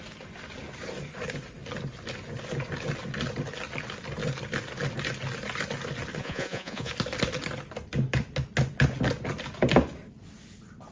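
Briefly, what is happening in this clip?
Wire hand whisk beating eggs and sugar in a mixing bowl, the wires clicking rapidly against the bowl.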